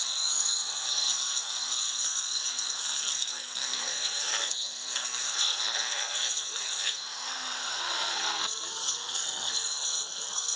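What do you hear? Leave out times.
Paint roller rubbing over a rough stucco wall, a loud steady scratchy scraping. After a sudden cut, the sound is quieter.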